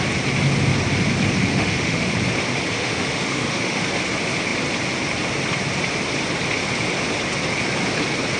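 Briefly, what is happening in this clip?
Heavy rain pouring steadily in a severe thunderstorm.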